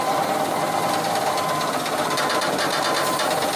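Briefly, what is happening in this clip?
Caterpillar 950 wheel loader's reversing alarm beeping steadily in a regular on-off rhythm over its diesel engine running.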